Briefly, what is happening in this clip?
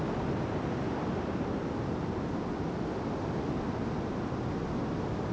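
Ocean surf washing onto the beach, a steady rush of noise, with wind buffeting the microphone.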